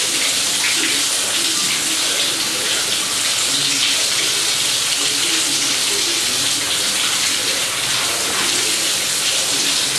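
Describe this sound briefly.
Water running from a wall tap and falling into a plastic bucket full of water: a steady splashing hiss.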